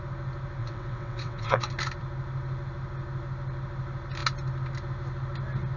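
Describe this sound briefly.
Fire engine's diesel engine idling steadily, heard from inside the cab.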